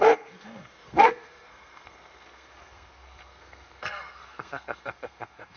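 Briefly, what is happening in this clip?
Boxer dog barking.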